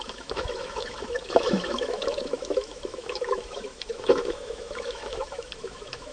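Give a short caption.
Scuba diver's exhaled bubbles gurgling and rushing underwater, with scattered small clicks.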